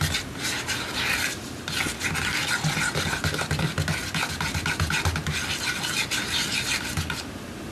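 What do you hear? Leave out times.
Metal palette knife stirring and scraping thick paint in a small plastic cup: a steady run of short scrapes and soft knocks against the cup, blending added blue into purple paint.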